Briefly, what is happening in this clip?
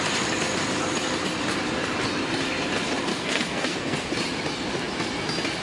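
ČD class 350 electric locomotive hauling a passenger express past.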